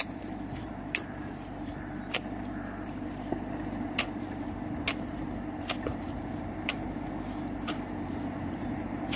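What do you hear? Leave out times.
New Holland Simba 30 mini tractor's three-cylinder diesel running steadily under load as it puddles a flooded paddy on cage wheels, growing gradually louder as it comes closer.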